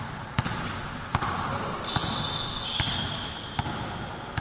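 Basketballs bouncing on an indoor court floor, a sharp bounce every half-second to second. About halfway through come high, drawn-out squeaks of sneakers on the court.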